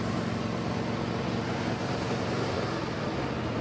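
The 1979 Chrysler New Yorker's V8 engine running steadily, just after being started; the owners think it has no exhaust system on it. The engine note drops lower near the end.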